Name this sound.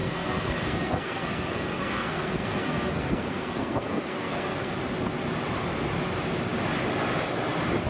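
jet engine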